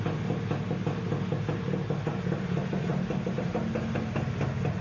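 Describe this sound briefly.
Modenas Dinamik 120 motorcycle's single-cylinder four-stroke engine idling steadily as it is warmed up after standing unused for a long time.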